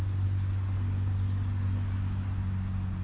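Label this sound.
engine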